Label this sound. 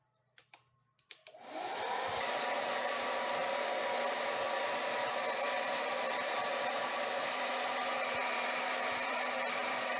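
electric motor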